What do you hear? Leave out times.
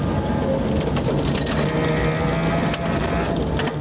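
Mazda RX2 rally car's rotary engine driven hard on a gravel stage, its pitch climbing and dropping back again and again as it goes through the gears, over a steady rush of tyre and gravel noise.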